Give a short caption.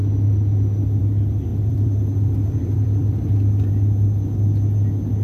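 Passenger plane's engines heard from inside the cabin: a steady drone with a strong low hum and a faint high whine.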